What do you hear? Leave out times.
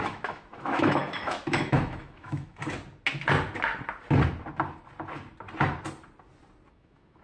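Rigid plastic housing and grille of a box fan being handled and worked apart: irregular clicks, knocks and scraping of plastic on plastic, with a few short quiet pauses.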